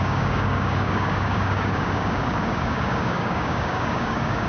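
Steady traffic noise, with a low engine hum that fades out over the first second or two.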